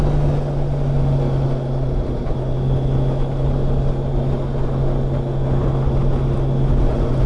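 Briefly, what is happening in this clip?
Kawasaki Ninja 1000SX inline-four engine pulling hard up through the gears. Its pitch rises in several sweeps.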